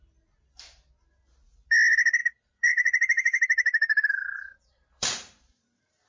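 A loud, rapidly pulsing whistle in two stretches with a short break between them, sagging in pitch at the end. About a second later comes the single sharp crack of a gas-ram air rifle shot.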